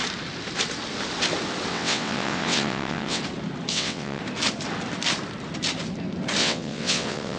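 Footsteps crunching on beach pebbles at a steady walking pace, about three steps every two seconds, over a steady hiss of wind and small waves.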